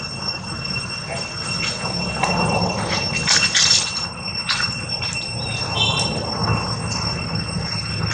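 Steady insect drone made of two high, unchanging tones. A brief, louder crackle cuts across it about three and a half seconds in.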